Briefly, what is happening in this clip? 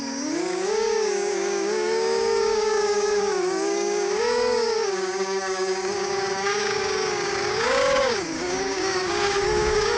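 Small quadcopter's electric motors and propellers whining in a steady stack of tones whose pitch swells up and down with the throttle.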